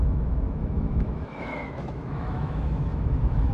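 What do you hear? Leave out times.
Road noise heard inside a moving car's cabin: a steady low rumble of engine and tyres.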